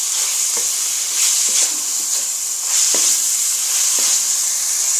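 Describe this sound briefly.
Minced beef frying with chopped garlic and ginger in oil in a metal pan, sizzling steadily on a raised flame, with a wooden spatula scraping and tapping the pan irregularly as it is stirred.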